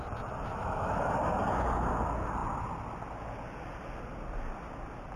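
A vehicle passing on the rain-wet road, its tyre hiss swelling and fading over about three seconds, over a steady rushing noise.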